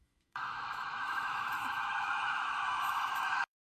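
A steady, even buzzing noise starts about half a second in, holds unchanged for about three seconds, then cuts off abruptly into silence.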